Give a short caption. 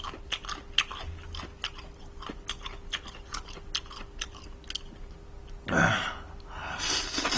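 Close-up mouth sounds of a person eating fried chicken and noodles: chewing, with many sharp smacking clicks throughout.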